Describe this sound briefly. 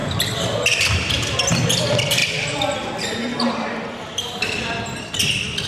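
Live basketball play in a gymnasium: a ball bouncing on the hardwood court amid players' voices calling out, echoing in the hall.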